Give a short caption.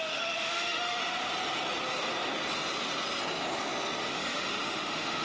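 An R142A subway train accelerating out of the station.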